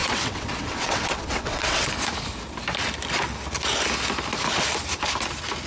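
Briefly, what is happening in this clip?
Decoupage paper crinkling and tearing as it is pulled apart by hand along a line wetted with a water brush pen, in irregular rustles and small tears.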